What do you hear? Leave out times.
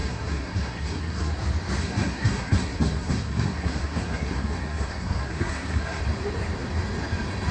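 Loaded freight train of tank cars rolling past close by: a steady low rumble of steel wheels on rail, with a constant run of clicks and clacks as the wheels cross rail joints.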